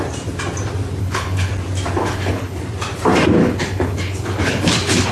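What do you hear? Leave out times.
A dog coming down wooden stairs carrying a pillow: soft knocks of paws on the treads and rustling of the pillow.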